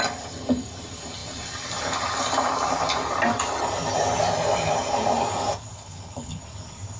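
Hot oil sizzling and bubbling as chicken pieces deep-fry in a large pot, with small crackles through it; the sizzle drops off about five and a half seconds in.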